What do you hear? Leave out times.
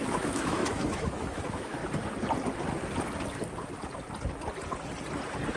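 Water rushing and splashing along the hull of a Springbank 15 sailing dinghy under way, with wind on the microphone.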